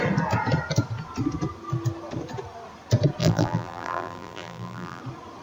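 Computer keyboard typing: scattered key taps, with a quick run of louder clicks about two and a half seconds in.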